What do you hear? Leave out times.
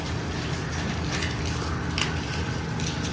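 Saluki puppy lapping milk from a bowl: faint, quick wet clicks over a steady low hum.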